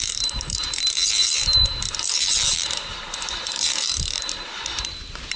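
Fishing reel being cranked in against a hooked fish on a bent rod: its gears whirr and click steadily, with a few dull knocks of handling underneath.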